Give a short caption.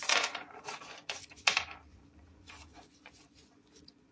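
Handling noises: disposable plastic gloves rustling and a few short taps and clatters.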